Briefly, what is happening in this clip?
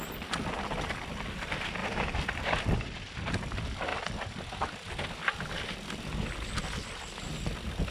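Mountain bike descending a dirt forest trail, heard from a helmet camera: wind rushing over the microphone and tyres rolling over dirt and roots, with frequent short rattles and knocks from the bike.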